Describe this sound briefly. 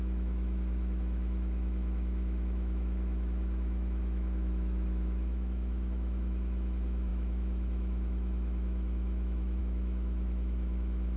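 Bucket truck's engine running steadily at idle, driving the hydraulic pump that powers the aerial boom as it is moved.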